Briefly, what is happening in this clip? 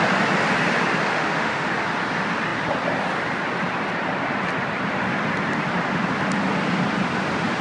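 Road traffic passing close by: a steady rush of tyres and engines that swells and eases several times as vehicles go by.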